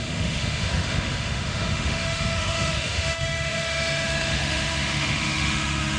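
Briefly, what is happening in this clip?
Electric SAB Goblin 630 RC helicopter flying: a steady whine of rotor blades and motor over a low throb.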